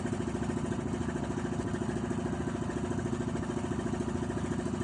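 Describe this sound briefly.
Outrigger boat's engine running steadily, heard from on board.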